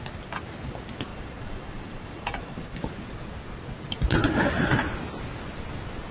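Computer mouse clicks: a few faint, sparse clicks over near silence, with one louder click about four seconds in, followed by a couple of softer ones.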